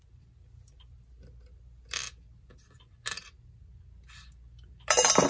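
Hand work on the clock's set knob and stem with a vise grip: two short scraping clicks, then a louder clatter lasting about half a second near the end.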